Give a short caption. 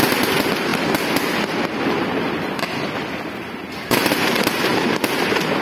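Fireworks going off in a continuous crackle.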